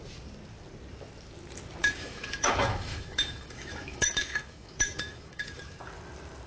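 A spoon stirring and clinking against a small glass bowl as citric acid is dissolved in water. There is a run of ringing clinks, starting about one and a half seconds in and stopping about a second before the end.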